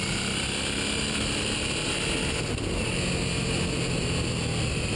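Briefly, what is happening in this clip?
Motorcycle engine running under load, heard from on the bike. Its pitch climbs with the revs and drops back several times, as at gear changes, over a steady rush of wind and road noise.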